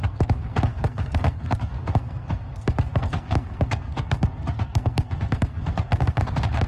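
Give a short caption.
Fireworks going off in a rapid, unbroken run of bangs and crackles over a steady low rumble.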